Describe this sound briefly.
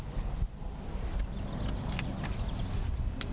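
Wind buffeting the camera microphone outdoors.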